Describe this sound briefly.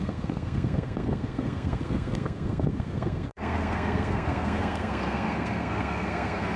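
Ultra Heavy-lift Amphibious Connector (UHAC) tracked amphibious vehicle running as it crawls over grass and sand: a low, uneven engine rumble with wind on the microphone.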